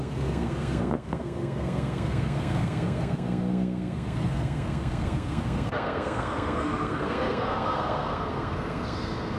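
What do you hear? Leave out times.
Supercars pulling slowly out of a car meet with people talking around them.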